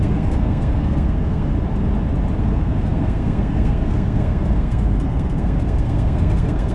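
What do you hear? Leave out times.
Semi-truck at highway cruising speed, heard inside the cab: a steady low engine drone mixed with tyre and road noise, with a faint steady whine above it.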